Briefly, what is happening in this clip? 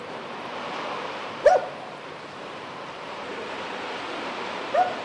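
A dog barking.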